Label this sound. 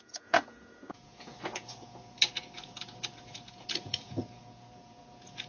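cordless drill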